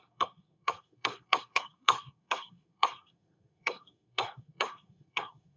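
Stylus tip tapping and clicking on a tablet screen while handwriting: about fourteen short, sharp clicks at an uneven pace, two or three a second.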